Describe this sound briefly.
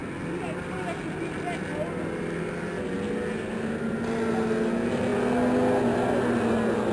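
Engines of several compact sedan race cars running around an oval track, their pitch rising and falling as they go through the turns.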